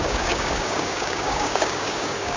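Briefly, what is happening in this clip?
Wind buffeting a camcorder microphone over a steady rush of wind and choppy surf on open sea.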